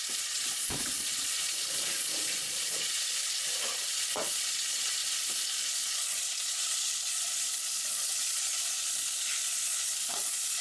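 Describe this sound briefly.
Thin slices of pork sizzling steadily in a hot nonstick pot, with a few sharp taps as wooden chopsticks separate and turn the meat.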